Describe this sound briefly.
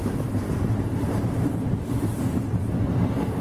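Double-stack intermodal freight train passing close by: the loud, steady rumble and clatter of its car wheels on the rails, dipping briefly a couple of times.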